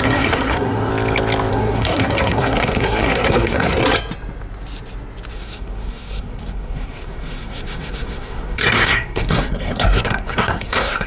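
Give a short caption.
Dishes being washed at a small sink.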